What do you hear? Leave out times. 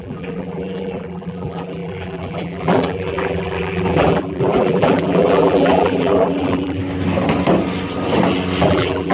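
A heavy machinery engine running in a scrap yard, its pitch rising and falling as it works.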